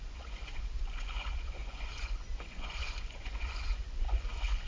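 Steady low rumble of wind on the microphone, with only faint, scattered background sounds and no clear event.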